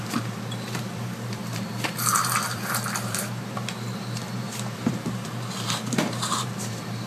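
African grey parrot chicks making a few short, faint, raspy scratchy sounds, the loudest about two and a half seconds in, over a steady low hum.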